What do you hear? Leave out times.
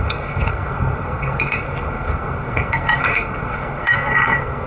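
Metal spoon clinking and scraping against a glass bowl while scooping rice: a handful of short, light clinks with a brief ring.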